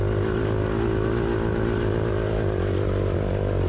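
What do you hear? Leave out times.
Dirt bike engines racing, revving up and down over and over, their pitch rising and falling with the throttle.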